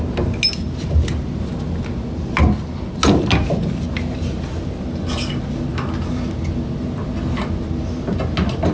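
Sharp metal clicks and clanks from handling a PEX crimping tool against brass crimp fittings, the loudest about two and a half seconds in, over a low steady hum.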